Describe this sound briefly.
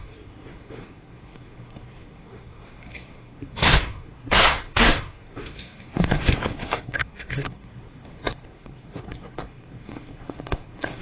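Close-up scraping and tapping of small cleaning tools on an iPhone's metal frame around the ring/silent switch, working dirt out of the slot. The sound comes as separate short strokes and sharp clicks with pauses between them.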